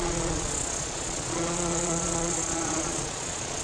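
A bee buzzing in two spells, breaking off for about a second between them, over a steady high hiss.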